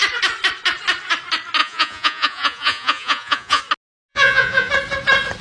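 A person laughing in a rapid run of high giggling pulses, about six a second, that slowly weaken. It cuts off suddenly about three and a half seconds in, and after a short silence a different voice begins.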